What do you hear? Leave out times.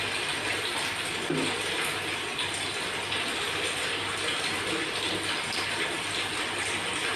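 Milk with carrots and rice simmering in a pan, a steady bubbling hiss.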